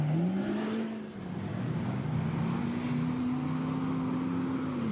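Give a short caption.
Off-road side-by-side UTV's engine racing along a dirt track.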